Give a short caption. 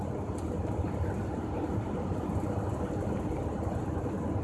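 Steady drone of a tractor-trailer's diesel engine and tyre and road noise inside the cab at highway cruising speed, with a constant low hum.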